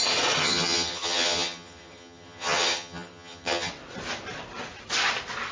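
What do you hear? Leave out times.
Loose metal parts and hardware of a spring compressor kit clinking and clattering on a workbench as they are handled.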